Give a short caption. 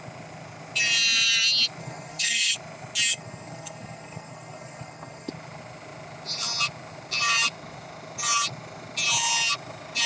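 Kupa Manipro electric nail drill (e-file) filing an acrylic nail.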